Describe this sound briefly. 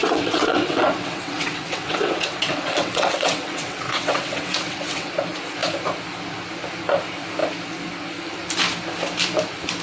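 Puppies eating at plastic pet bowls on a tile floor, with the bowls knocking and scraping as they are nosed and moved.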